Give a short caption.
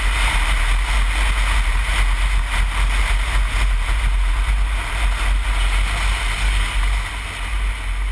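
Wind and engine noise on a helmet camera riding a BMW R1200GS motorcycle at road speed: a loud, steady rush with a deep rumble.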